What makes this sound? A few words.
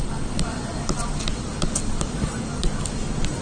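stylus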